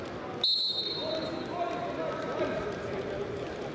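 Referee's whistle blown once, a sudden high, clear note that starts the wrestling bout and fades out over about a second, over a murmur of voices in the hall.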